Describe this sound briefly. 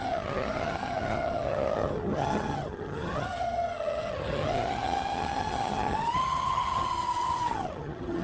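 Racing quadcopter's Lumenier POPO 2206 2450 kV brushless motors and propellers whining in flight.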